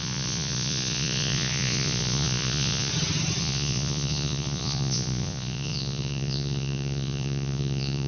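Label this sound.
engine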